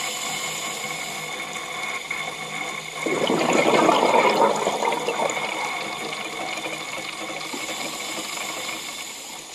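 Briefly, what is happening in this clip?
Scuba diver breathing through a regulator underwater: a short high hiss of inhaling.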